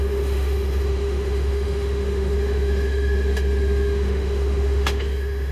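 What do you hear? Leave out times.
Pilot boat's engines running steadily, heard inside the wheelhouse as a deep drone with a constant hum.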